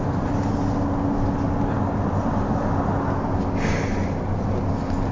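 LiAZ 6213.22 articulated diesel city bus running under way, heard from inside the passenger cabin: a steady low engine hum over road noise. A brief hiss comes in about three and a half seconds in.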